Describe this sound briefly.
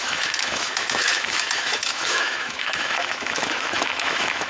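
Mountain bike rolling along a dirt trail.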